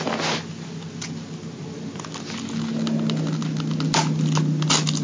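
Scissors cutting the plastic wrap on a Blu-ray case, with faint crinkling of the wrap. There are a few sharp snips, one about three and a half seconds in and several more near the end.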